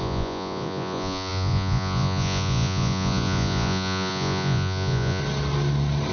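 An approaching Southern passenger train: a steady low hum that comes in about a second in and grows louder as the train nears.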